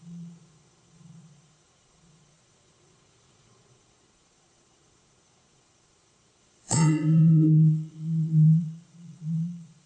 Sound effects > Objects / House appliances
Shovel gong 2
Nice sounding shovel Recorded with zoom H2n, edited with RX